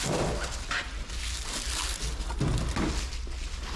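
Workshop room noise: a low steady hum with a few scattered knocks and clicks. The sharpest one comes near the end.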